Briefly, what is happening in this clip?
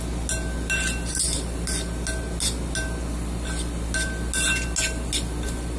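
A metal spoon clinking and scraping against a ceramic plate in irregular taps as butter and grated cheese are stirred together in it.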